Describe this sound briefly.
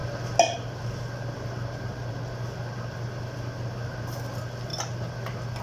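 A steady low hum.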